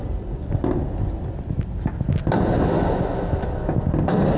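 Several sharp knocks and clicks at uneven intervals over a steady low rumble, the strongest about halfway through and near the end.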